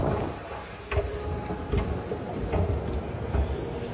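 Background ambience of a large indoor hall: a steady low rumble and hum with a few soft knocks.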